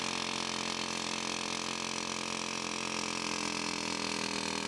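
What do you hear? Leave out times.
Pneumatic air hammer with a flat chisel bit rattling as it chisels through the inner metal liner of a leaf spring bushing, splitting it. It runs in two bursts.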